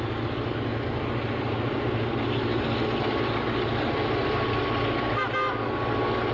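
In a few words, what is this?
diesel locomotive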